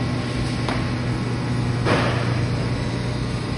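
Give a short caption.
Steady low hum of a grocery store's background.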